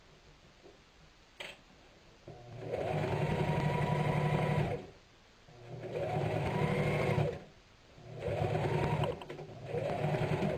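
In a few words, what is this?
sewing machine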